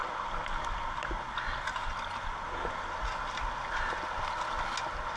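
Steady rush of river water flowing past the bank, with a few sharp clicks.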